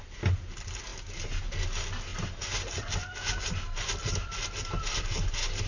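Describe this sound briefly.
Hands freeing the plastic lock ring of a BMW E36 fuel tank sender unit and reaching in to lift the assembly out: scattered light clicks, knocks and rustling of plastic parts.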